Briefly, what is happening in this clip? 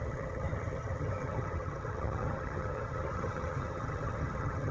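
Steady rushing roar of Seljalandsfoss waterfall at close range, muffled through a phone's waterproof case, with a rough rumble low down.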